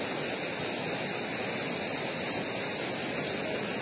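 Muddy floodwater rushing down a street in a fast, turbulent flow: a steady, unbroken rush of water.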